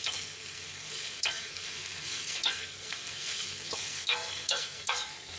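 Shredded cabbage and carrot sizzling in oil in a wok while a metal ladle stirs and turns them, scraping and clinking against the pan about once a second; the last few strikes ring briefly. The vegetables are giving off their water as they wilt down.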